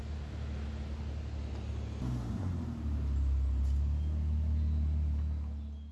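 Ferrari 812 Superfast's V12 engine running at low revs as the car pulls away, with a low steady rumble. The pitch steps about two seconds in, and the engine grows louder about a second later before fading out.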